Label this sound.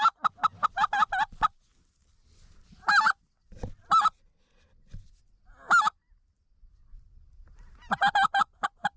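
goose call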